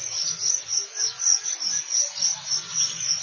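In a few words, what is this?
insects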